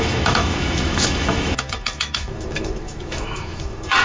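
Light metallic clicks and clinks from handling the aluminium lower crankcase casting of a Toyota 1ZZ-FE engine block as it is worked loose and lifted off: a quick run of small clicks about one and a half seconds in, and one sharper clink with a brief ring near the end.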